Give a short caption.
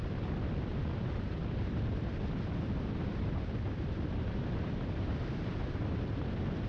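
Steady road and wind noise of a vehicle travelling at highway speed, with wind buffeting the microphone.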